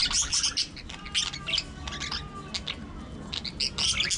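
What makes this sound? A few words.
budgerigar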